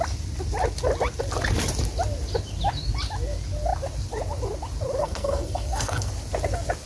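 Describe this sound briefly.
Ground game birds (spurfowl and francolins) pecking seed out of a plastic bottle feeder: a light, irregular tapping patter.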